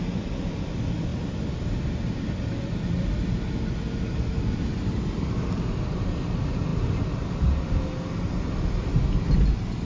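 Car driving along a road, heard from inside the cabin: steady low engine and tyre noise, with a couple of low thumps from bumps about seven and a half and nine seconds in. A steady low hum comes in near the end.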